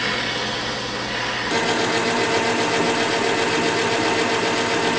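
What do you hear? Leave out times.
Metal lathe running steadily with a twist drill boring into the spinning workpiece.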